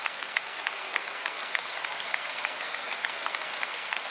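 A large crowd applauding steadily, with many sharp individual claps standing out.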